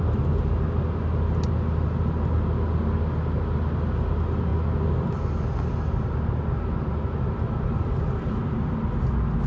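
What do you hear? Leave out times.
Steady road and engine noise inside a moving car's cabin, a low rumble and hum.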